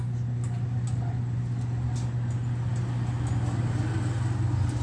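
Steady low background hum over a noisy haze, with a few faint, light ticks scattered through it.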